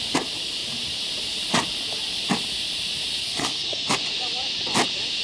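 Tent pegs being knocked into the ground at the edge of a tarp: six short, sharp knocks at uneven intervals, over a steady high drone of insects.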